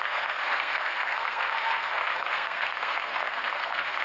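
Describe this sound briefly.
Audience clapping.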